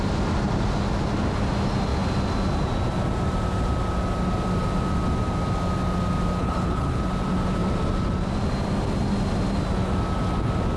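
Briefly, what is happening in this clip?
Radio-controlled model airplane's motor and propeller, heard from a camera on board.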